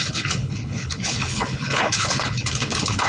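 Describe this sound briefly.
A picture book's paper pages being turned and handled: faint rustles and soft clicks.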